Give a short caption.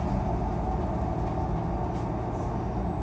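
Cabin sound of a 2016 Nova Bus LFS city bus under way: a steady low engine and road drone.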